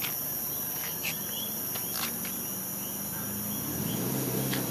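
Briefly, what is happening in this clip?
Mitsubishi Lancer Evolution X's turbocharged four-cylinder running through a full 3-inch custom Magnaflow exhaust with an AFE intake.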